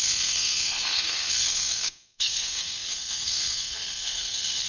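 Compressed-air blow gun blasting through a wheel's bearings with a steady hiss, clearing out diesel cleaner. It comes in two long blasts, with a brief break about two seconds in.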